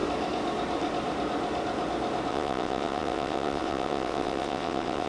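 A steady mechanical hum with a faint constant whine, unchanging throughout.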